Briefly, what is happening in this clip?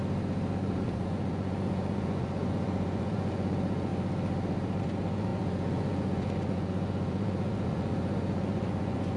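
Diesel semi truck running at steady highway speed: a deep, even engine drone over tyre and road noise.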